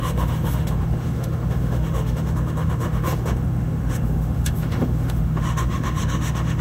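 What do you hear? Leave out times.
Oil pastel being rubbed and blended on sketchbook paper, a soft, shifting scratching, over a steady low hum.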